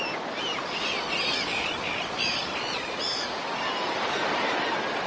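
Small birds chirping repeatedly over a steady, even rushing background noise.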